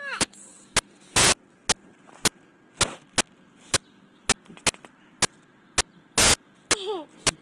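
A toddler's short, high-pitched vocal sounds, sliding down in pitch, just after the start and again about six and a half seconds in, over a steady run of sharp clicks about twice a second.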